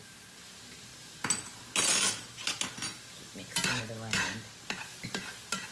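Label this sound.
cooking utensil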